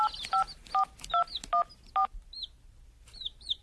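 Phone keypad dialling tones: about seven short two-tone beeps, roughly three a second, as a number is dialled. A few faint high chirps follow near the end.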